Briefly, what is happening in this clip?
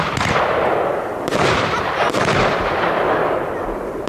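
Röder "Blau! Orange & Lemon" firework battery firing its shots: about eight sharp bangs, some in quick doubles, with a rushing hiss between them.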